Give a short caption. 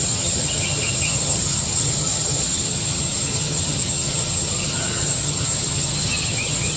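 Steady, high-pitched insect chorus that holds unbroken.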